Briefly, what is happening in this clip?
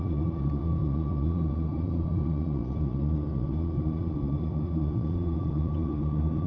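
Jet engine and airflow noise inside the cabin of a Boeing 737 MAX 9, its CFM LEAP-1B turbofans running steadily. A loud, even low rush with thin steady whining tones over it.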